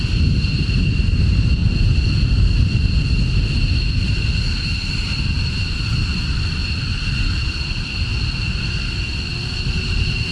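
Steady jet-turbine whine, two high tones held level over a low rumble, with a fainter low tone slowly rising in the last few seconds.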